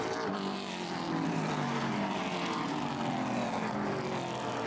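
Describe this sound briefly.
A field of pro stock (super late model) race cars running their V8 engines hard around an oval. Cars pass one after another, each engine note dropping in pitch as it goes by, over a constant roar from the rest of the pack.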